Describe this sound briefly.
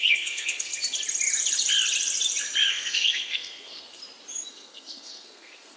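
Songbirds singing.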